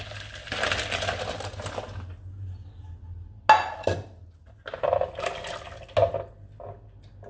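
Boiled okra and its hot cooking water poured from a pan into a plastic colander in a sink, the water rushing through for a second or so. Then one sharp knock of cookware, the loudest sound, and a run of short knocks and rattles as the colander is shaken to drain.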